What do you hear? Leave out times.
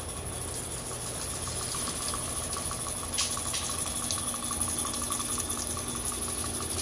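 Miniature live steam beam-engine locomotive running on garden railway track: a steady hiss and hum over a low rumble, swelling as it passes close.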